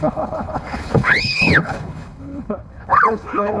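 A girl laughing in quick bursts, then letting out one high-pitched scream lasting about half a second, a little over a second in, as she jumps off a play structure into deep snow; more laughing and voices follow near the end.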